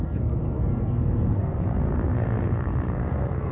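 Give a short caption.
Mount Merapi erupting: a loud, continuous low rumble.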